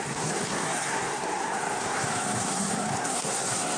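Clothing rubbing and rustling against a handheld camera's microphone as it is carried, a steady scratchy noise with scattered sharp crackles.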